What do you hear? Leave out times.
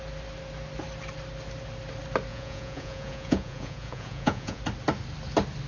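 Large kitchen knife chopping through raw fish flesh and striking a wooden log chopping block.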